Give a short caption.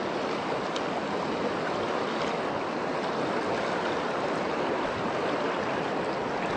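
River water rushing steadily, an even, unbroken noise of fast-flowing current.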